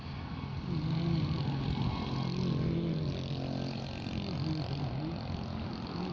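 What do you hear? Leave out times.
Engine of a sugarcane crusher running steadily, its pitch wavering slowly up and down.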